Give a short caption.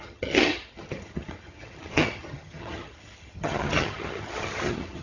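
A large cardboard box being opened and its packed contents pulled out: cardboard scraping, sliding and rustling, with many scattered sharp knocks and taps.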